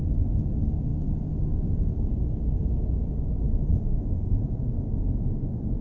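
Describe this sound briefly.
Car engine idling: a steady low rumble.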